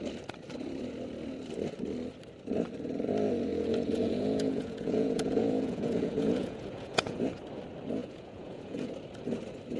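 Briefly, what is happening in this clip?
KTM dirt bike engine heard from the rider's helmet, revs rising and falling as it climbs a rough rocky trail, with a few sharp knocks along the way.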